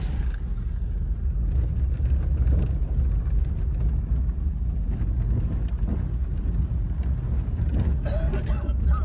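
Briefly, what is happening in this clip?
Car driving on the road: a steady low rumble of road and engine noise.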